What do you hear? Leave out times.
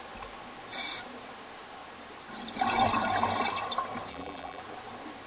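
A scuba diver breathing underwater through a regulator.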